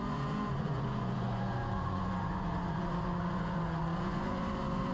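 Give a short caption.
A Strictly Stock Mini race car's four-cylinder engine heard from inside the cockpit, running at steady part throttle at caution pace, its pitch drifting slowly up and down.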